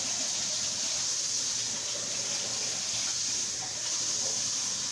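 Kitchen tap running a steady stream of warm water.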